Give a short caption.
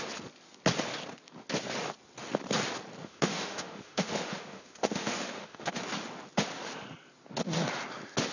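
Footsteps crunching through about two and a half feet of snow, hard walking.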